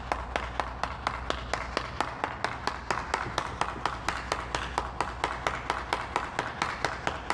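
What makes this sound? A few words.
clapping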